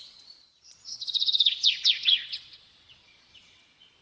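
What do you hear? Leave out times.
Small songbird singing.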